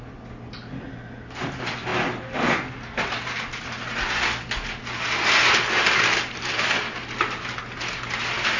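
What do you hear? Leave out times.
A sheet of parchment paper being handled and crinkled, rustling in a long run of irregular bursts.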